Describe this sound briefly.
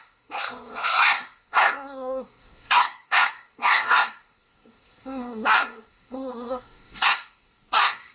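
Puppy barking in play, dozens of short high yaps in irregular quick runs.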